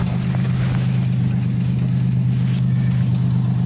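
A car engine running steadily at idle, its hum even and unchanging in pitch.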